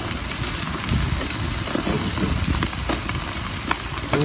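Beef burgers, chicken and hot dogs sizzling on a foil-lined grill: a steady sizzle with a few small crackling pops.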